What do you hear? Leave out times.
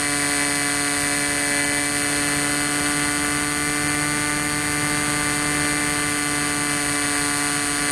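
Tek Sumo foam flying wing's electric motor and propeller heard from the onboard camera: a steady high whine with airflow hiss.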